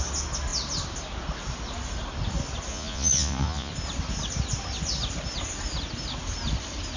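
Small birds chirping: a steady run of short high notes, each sliding downward, several a second, with one sharper chirp about halfway through. A low breeze rumble runs underneath.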